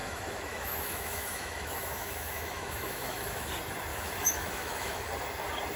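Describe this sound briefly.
Stainless-steel passenger carriages of a long train rolling past, their steel wheels rumbling steadily on the rails.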